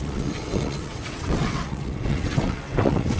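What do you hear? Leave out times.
Garden hose spraying water onto a boat deck, with an irregular splashing hiss, under steady wind buffeting the microphone.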